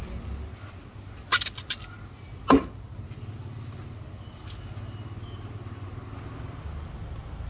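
A single sharp knock about two and a half seconds in, over a low steady rumble, with a few faint clicks shortly before it.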